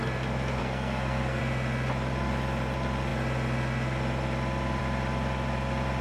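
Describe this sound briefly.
Kubota BX23S's three-cylinder diesel engine running steadily while its backhoe digs a trench in hard shale, the engine note shifting briefly a few times as the boom and bucket work.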